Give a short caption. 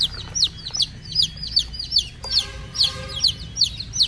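Chicks peeping.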